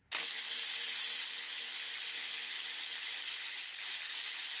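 Electric ratchet with an 8 mm socket on an extension, its motor running steadily as it backs a screw out of a scooter stator's wire brace; it starts a moment in.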